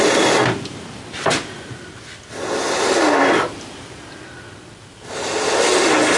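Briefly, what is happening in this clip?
A person blowing hard by mouth across wet acrylic paint on a canvas to push it outward in a Dutch pour.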